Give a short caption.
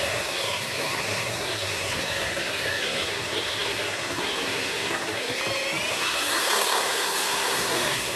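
Electric drill mounted in a homemade wooden mortising jig, running continuously while boring a mortise into a timber beam.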